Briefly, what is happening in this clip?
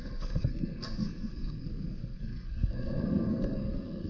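Scuba diver breathing through a regulator underwater.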